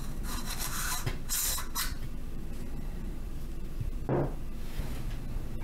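Hard 3D-printed plastic parts rubbing and scraping against each other as they are twisted together by hand. About three and a half seconds in comes a single knock as the assembled piece is set down on a wooden tabletop.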